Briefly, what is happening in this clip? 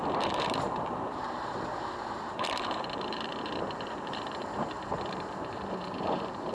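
Motorcycle engine running while riding, heard from on board, its pitch sliding up and down with speed.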